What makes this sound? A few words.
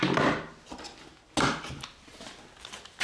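drill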